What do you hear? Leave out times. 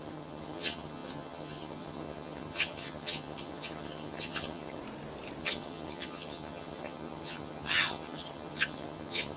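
Close-miked bites and chewing of a brown-bread sandwich.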